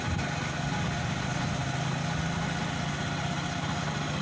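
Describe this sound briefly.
A small vehicle's engine running steadily while travelling.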